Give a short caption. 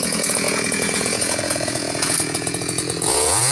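Gasoline chainsaw running at high revs, cutting through a mù u (Alexandrian laurel) log with a steady high engine note.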